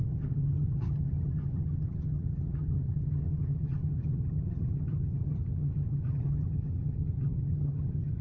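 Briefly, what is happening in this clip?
Cabin noise of an Airbus A330-300 rolling out on the runway just after landing, with its ground spoilers up: a loud, steady, low rumble of the engines and tyres, with a few sharp clicks from the cabin.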